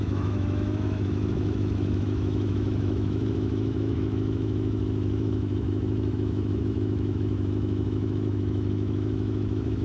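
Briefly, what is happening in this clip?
Sand rail engine running steadily: a loud, even drone that holds one pitch throughout, with no revving.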